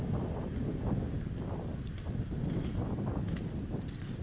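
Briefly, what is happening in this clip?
Wind buffeting the microphone as a steady low rumble.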